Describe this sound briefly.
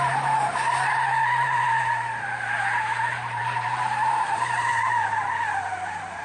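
Mahindra Thar doing donuts, its tyres squealing continuously in a wavering high pitch over the steady drone of the engine held at high revs.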